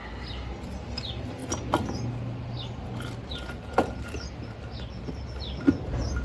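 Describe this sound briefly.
A few light metal clinks and knocks as the Yamaha XT350's cylinder head is worked by hand up off the cylinder and over the cam chain. Small birds chirp in quick short calls throughout, over a low steady hum.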